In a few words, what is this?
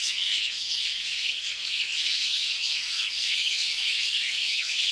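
birds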